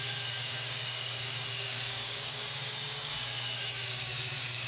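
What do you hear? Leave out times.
Slugger magnetic drill running an annular cutter through steel plate.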